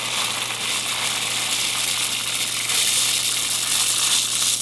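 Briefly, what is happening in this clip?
Dry long-grain brown rice poured in a steady stream into a pot of boiling water, a continuous hissing rush of grains hitting the water.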